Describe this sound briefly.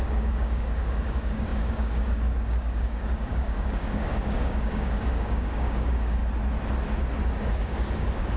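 Norfolk Southern freight train passing over a bridge: the diesel locomotives' engines and the steel wheels on the rails make a steady, heavy low rumble, with a few brief sharp clanks.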